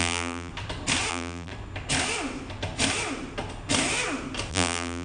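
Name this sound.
air tool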